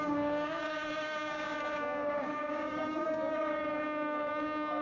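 A horn blowing one long, steady, loud note that cuts off just after the play ends, over faint crowd voices.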